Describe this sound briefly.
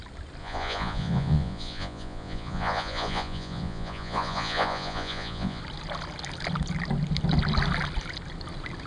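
Kayak paddle strokes.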